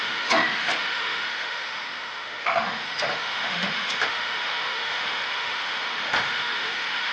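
Metal dye canisters being clamped into the rack of an infrared lab sample dyeing machine: a scattered series of sharp metal clicks and clanks over a steady hiss, with a last knock about six seconds in.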